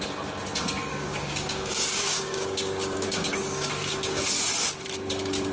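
Rotary pouch packing machine with a volumetric cup filler running: a steady mechanical hum with rapid clicking, broken by two loud bursts of hiss about two and a half seconds apart.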